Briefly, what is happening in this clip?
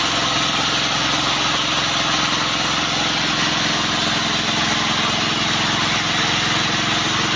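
Homemade engine-driven band sawmill cutting lengthwise through a log: the engine runs steadily under load while the band blade hisses through the wood.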